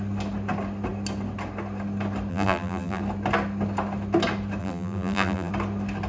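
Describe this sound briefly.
Midea front-loading washing machine's drum tumbling wet laundry in the wash stage: a steady motor hum with irregular clicks and knocks of clothes and water dropping inside the drum.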